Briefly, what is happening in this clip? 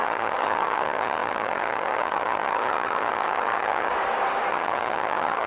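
Steady busy-street ambience: a murmur of distant voices mixed with traffic noise.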